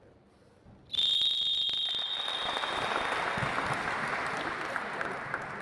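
A referee's whistle blown in one long blast about half a second in, followed by applause from the crowd.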